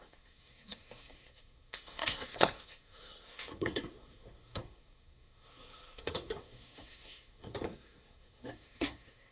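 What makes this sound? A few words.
electric fence charger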